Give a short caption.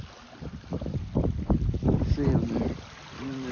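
Small waves washing over sand at the water's edge.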